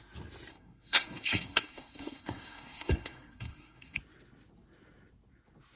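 Rustles and light clicks as a wrapped box set of oil sticks is handled and set down on a tabletop, with one solid knock about three seconds in. The handling stops about four seconds in.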